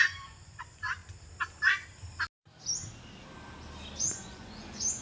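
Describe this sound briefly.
Birds calling outdoors.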